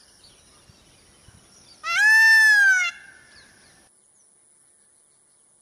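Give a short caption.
Indian peafowl calling: quick runs of short, honking notes.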